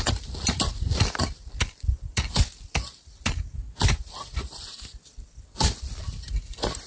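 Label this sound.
hoe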